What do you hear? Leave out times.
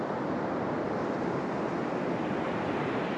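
Ocean surf on a sandy beach: a continuous wash of breaking waves and water running up the sand, swelling and easing.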